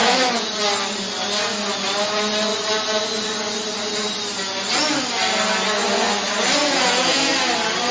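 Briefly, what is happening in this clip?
Micro quadcopter's four Turnigy 1811 2900kv brushless motors spinning 5030 props in a hover, a buzzing whine whose pitch wavers up and down continually as the throttle is corrected. A thin steady high-pitched tone runs alongside.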